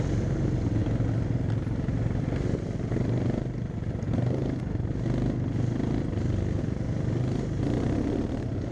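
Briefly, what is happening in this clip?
ATV engine running steadily at trail speed, heard close up from the rider's helmet.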